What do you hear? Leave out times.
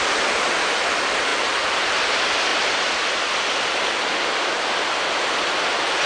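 Ocean surf washing on a beach: a steady rushing hiss that swells slightly now and then.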